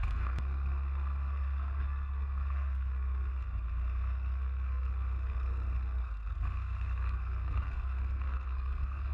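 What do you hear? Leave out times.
Racing kart engine running loud and steady right behind the onboard camera, with heavy wind rumble on the microphone.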